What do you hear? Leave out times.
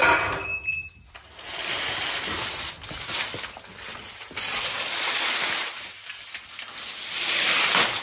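Leafy branches rustling and crackling as a young elephant calf pulls at them with her trunk, with scattered sharp snaps and knocks.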